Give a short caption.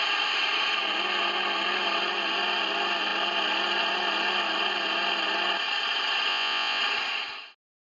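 Tecsun PL-310ET radio giving out loud static and electrical interference: a dense hiss with a steady hum and wavering, warbling tones.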